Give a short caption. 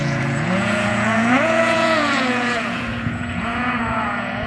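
Radio-controlled speedboat's motor whining, its pitch falling and rising several times with the throttle, growing fainter as the boat runs away across the water.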